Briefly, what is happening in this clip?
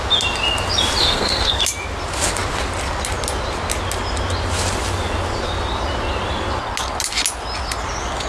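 Sharp metallic clicks and clinks of screw-gate carabiners and rope being handled while a rope tensioning system is rigged, scattered through, with birds chirping in the background.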